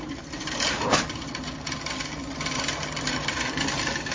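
Push broadcast spreader rolling over grass, its wheel-driven spinner whirring steadily as it throws fertilizer granules, with a couple of short knocks in the first second.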